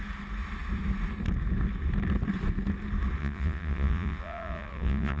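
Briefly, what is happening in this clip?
Snow-surf board sliding down a snowy slope, heard from a camera mounted on the board.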